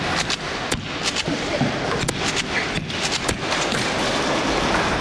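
Airsoft guns firing in an indoor arena: a string of sharp cracks at uneven intervals, the loudest about one, two and a quarter, three and three and a half seconds in, over a steady noisy background.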